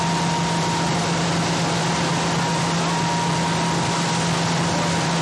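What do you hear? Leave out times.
Steady mechanical din of fire apparatus engines and pumps running at a working fire, with a constant hiss and a low, unchanging hum.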